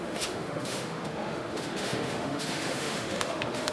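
Indistinct chatter of many voices in a large hall, with a few short sharp clicks and knocks near the end.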